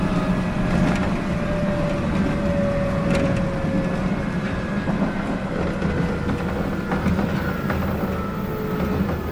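Running sound inside a JR East 719 series electric multiple unit: a steady rumble of wheels on rail, with a faint motor and gear whine that falls slowly in pitch as the train slows, and a few light knocks.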